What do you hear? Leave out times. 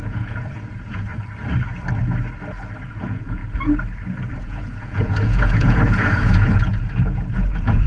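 Wind buffeting the microphone over the rush and splash of water along a sailing OK Dinghy's hull as it sails at speed throwing spray.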